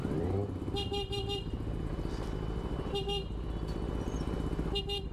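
Sport motorcycle engine running underneath, with a vehicle horn tooting in quick clusters of short beeps: one run about a second in, another near three seconds, and two more near the end.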